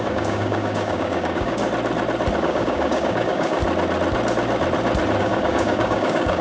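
Brother LS1217 sewing machine running steadily, sewing a narrow zigzag stitch down one side of a buttonhole.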